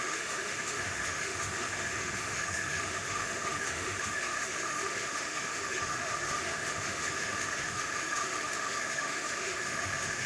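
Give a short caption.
Steady rushing, water-like noise with a constant hum running under it.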